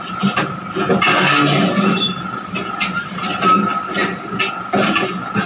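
Film soundtrack playing on a television and picked up through the room: irregular knocks and scraping sounds over a steady thin tone, with a louder noisy rush about one and a half seconds in.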